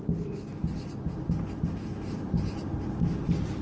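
Marker pen writing on a whiteboard: a run of short, irregular strokes and taps as a word is handwritten.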